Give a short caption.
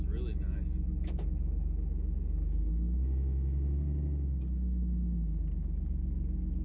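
2004 Jeep Wrangler TJ with a straight-piped exhaust, heard from inside the cabin while driving.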